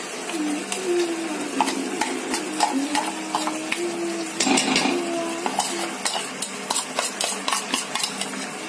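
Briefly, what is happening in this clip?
A metal spoon stirring and scraping through thick gravy in a metal kadhai, with frequent irregular clinks of spoon against pan.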